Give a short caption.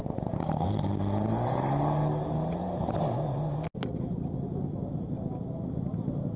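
Rally car engines revving hard through the gears: the engine note climbs in repeated rising sweeps, each cut short by a gear change and starting again lower.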